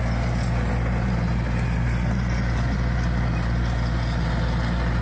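Tractor engine running at a steady speed with a deep, even hum, driving a rear-mounted rotary tiller through the soil.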